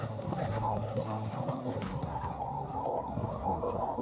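Hoofbeats of a pony cantering across a sand arena, with voices in the background.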